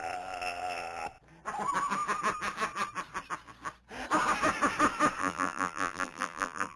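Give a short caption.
A voice laughing in three long runs of quick, pulsed 'ha-ha-ha', with short breaks between them.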